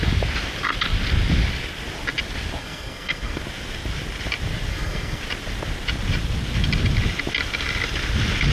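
Cross-country skis sliding along a snowy trail, with scattered sharp clicks over a low, uneven rumble that is louder near the start and end.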